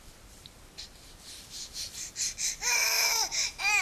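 Baby vocalizing: two short, pitched calls, the first about half a second long nearly three seconds in, the second brief at the very end. Faint rustling and taps come before them.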